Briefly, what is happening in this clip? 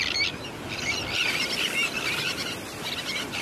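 Terns calling in a breeding colony: many overlapping high, chirping calls with no pause between them.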